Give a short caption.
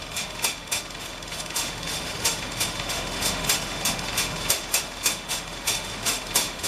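Farmall Super H's four-cylinder engine idling steadily through its vertical exhaust stack, with the hinged rain-cap flapper on top ticking and chattering rapidly as the exhaust pulses lift it.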